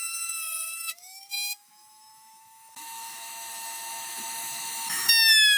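Table-mounted power cutter (saw or router) whining at high speed as it cuts finger-joint slots into the end of a pine board held in a box-joint jig. The whine drops away about half a second in, returns faint a few seconds later, then comes back loud near the end, its pitch sinking as the cutter takes the load.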